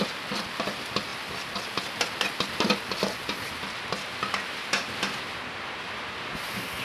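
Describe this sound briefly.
A metal spoon scraping and knocking against a metal mixing bowl as thick cake batter is scraped out into a pot, in many short irregular clicks and taps, over a steady hiss.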